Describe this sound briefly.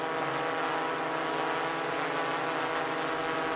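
Quadcopter drone hovering close by.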